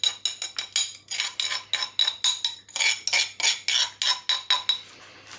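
Ground spice being knocked and scraped out of a pestle and mortar into a bowl: a quick run of ringing clinks, about four a second, that stops about four and a half seconds in.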